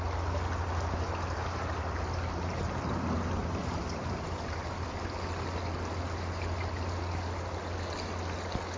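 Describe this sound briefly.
Steady rush of a small river flowing over shallow riffles, with a few faint clicks.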